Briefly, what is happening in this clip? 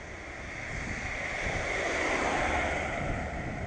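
Wind buffeting a GoPro's microphone in a steady low rumble.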